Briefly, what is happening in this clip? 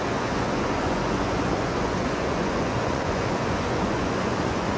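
River rapids rushing steadily over rocks: a constant, even hiss of white water.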